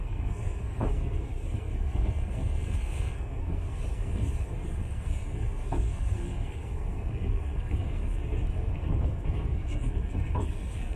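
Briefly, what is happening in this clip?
Passenger train carriage in motion: a steady low rumble of the running train heard from inside the car.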